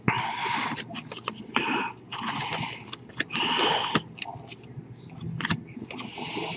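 Baseball trading cards being slid and flicked through by hand: faint, short scraping rustles with small sharp clicks between them.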